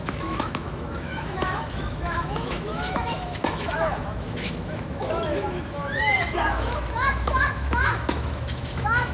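Tennis racket strings striking the ball during a doubles rally: several sharp pops, the loudest about three and a half and seven and a half seconds in, over a steady background of children's voices.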